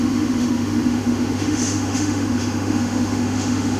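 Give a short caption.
Steady mains transformer hum from a ferroresonant (constant-voltage) transformer fed by a Variac, a low hum with a row of higher overtones, as the input voltage is wound up and the core is pushed toward saturation. Faint light ticks are scattered through it.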